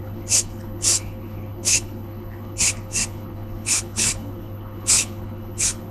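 Aerosol spray-paint can hissing in about ten short bursts as paint is dusted onto a small part, over a steady low hum.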